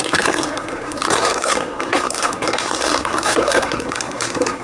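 Toy packaging crinkling and crackling as it is handled and opened, in irregular crinkles with a few sharper snaps.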